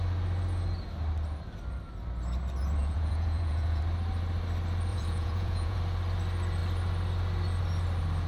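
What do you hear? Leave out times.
Komatsu D53A crawler bulldozer's diesel engine running steadily under load as it pushes earth with its blade.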